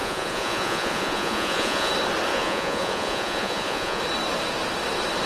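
Boeing 787 Dreamliner's jet engines at takeoff power as it climbs away just after liftoff: a steady, even roar with a thin high whine running through it.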